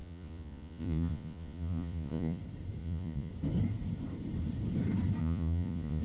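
Cabin sound of a JR Hokkaido H100 "DECMO" diesel-electric railcar under way: a steady low rumble, with a clack from the wheels over rail joints about every second and a half.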